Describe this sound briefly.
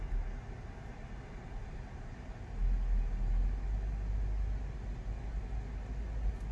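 A car on the move.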